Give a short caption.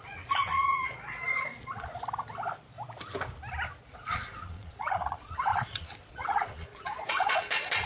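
Domestic turkeys calling on and off, toms gobbling in quick rattling runs among many shorter calls.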